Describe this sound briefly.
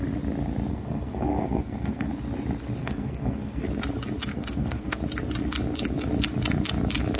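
Ragdoll kitten purring steadily while suckling on a cloth.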